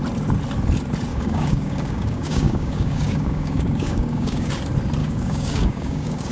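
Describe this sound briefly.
Outboard motor running steadily on a small boat under way, with wind buffeting the microphone and repeated short knocks.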